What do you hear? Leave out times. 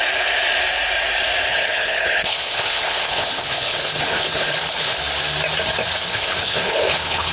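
Diced bacon and carrots sizzling in a Trangia pan as the bacon crisps and lets out its fat, with a wooden spoon stirring and scraping through them.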